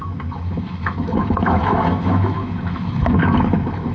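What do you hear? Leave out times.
Low, uneven wind and water noise on a camera mounted on a Hobie 16 catamaran sailing in light wind, with a few sharp knocks.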